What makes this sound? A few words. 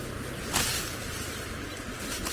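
grass cutting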